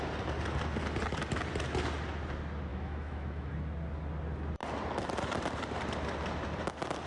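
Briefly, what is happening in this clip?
Fireworks display going off in dense, rapid volleys of bangs and crackles, a near-continuous barrage.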